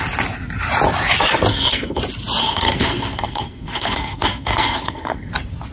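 Paper pages of a hardcover picture book being turned by hand: a string of soft rustles, swishes and light scrapes.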